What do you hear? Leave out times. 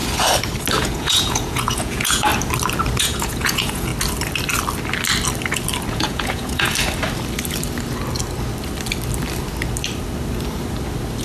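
Close-miked eating sounds: biting and chewing, with irregular sharp clicks and scrapes of a wooden spoon in a wooden bowl of mixed rice.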